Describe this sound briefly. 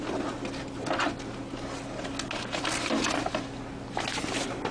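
Paper folders rustling and being flicked through by hand in an open filing-cabinet drawer, in several separate bursts of shuffling.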